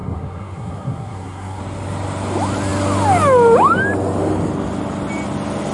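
A vehicle engine running steadily. About three seconds in, a brief pitched tone slides down and then glides back up.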